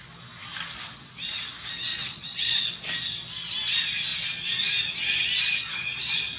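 Many short, high-pitched chirping and squawking animal calls, overlapping one another, sparse at first and crowding together from a little after two seconds in.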